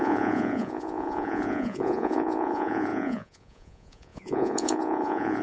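A camel giving drawn-out throaty calls, each dropping in pitch. One call runs straight into a second about one and a half seconds in. After a pause of about a second, a third call begins.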